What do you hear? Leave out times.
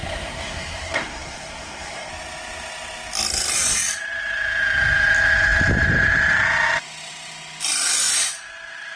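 12-volt Woodland Mills automatic sawmill blade sharpener running, grinding the teeth and gullets of a bandsaw sawmill blade one tooth at a time.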